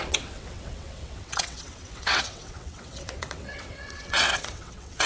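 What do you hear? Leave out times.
Hands working on a motorcycle's corroded control cables: a run of irregular clicks, taps and scrapes as the parts are handled.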